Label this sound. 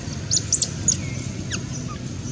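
engine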